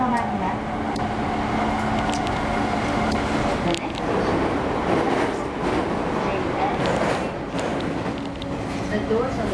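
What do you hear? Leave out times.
Steady electrical hum inside an E231-series commuter train car, with people's voices over it.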